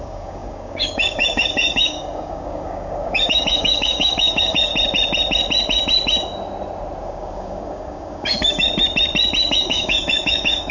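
An osprey giving three bouts of rapid, repeated high-pitched alarm calls, the middle bout the longest. This is the call that means another osprey is too close, an intruder near the nest.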